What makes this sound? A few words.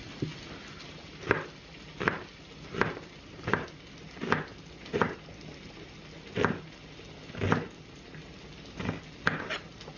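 knife chopping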